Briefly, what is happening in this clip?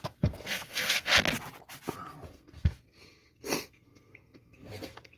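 A man chewing a hot pepper pod stuffed with hot sauce.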